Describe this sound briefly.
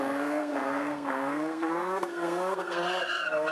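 Race car engines at full throttle, loud, the engine note climbing and dropping back several times in quick succession.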